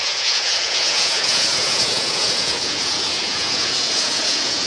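MiG-29 fighter's twin jet engines at maximum thrust on takeoff and climb-out: a loud, steady, rushing jet noise.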